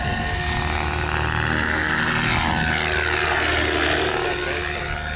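KDS 600 radio-controlled helicopter in aerobatic flight: the spinning rotor blades whoosh and chop over a steady drive hum. The rush swells a little past the middle as the helicopter swings through its manoeuvre, then eases toward the end.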